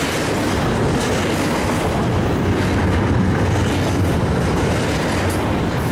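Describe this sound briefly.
Union Pacific double-stack intermodal freight train's container well cars rolling past at speed: a steady, loud rumble and rattle of steel wheels on the rails.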